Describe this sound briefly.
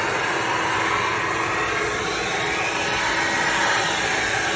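Leaf blower running steadily, blowing rinse water out of an HVAC condenser coil, the rushing air swelling and easing slowly.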